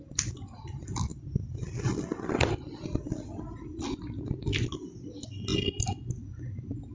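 Wooden rolling pin rolling a layered dough sheet on a wooden board: a low rolling rumble with scattered sharp clicks and knocks.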